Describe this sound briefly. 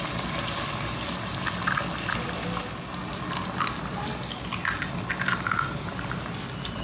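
Eggs being cracked into a hot, oiled nonstick pan of potato slices.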